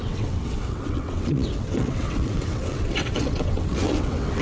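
A cat pawing and nosing at a cardboard box: a scatter of light scratches and taps on the cardboard, the two loudest about one and one and a half seconds in.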